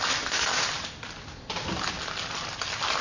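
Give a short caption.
Plastic wrapper of a package of empanada dough discs crinkling and rustling as hands open it and work the stack of discs loose. Irregular crackles throughout.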